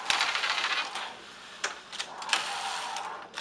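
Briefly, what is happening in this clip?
Flat knitting machine at work: the carriage traverses the needle bed with a rattle of metallic clicks.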